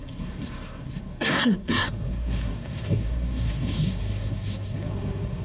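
A person coughs twice in quick succession about a second in, close to the microphone inside a car cabin. Under it the car runs with a steady low hum that rises a little after the coughs.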